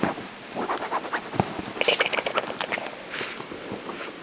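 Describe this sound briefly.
Chihuahua puppy play-fighting with a person's hand on a blanket-covered couch: irregular scuffling and rustling of the blanket.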